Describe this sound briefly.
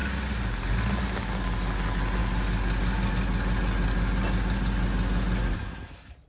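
Old Ford pickup truck's engine running steadily as the truck creeps forward a short way.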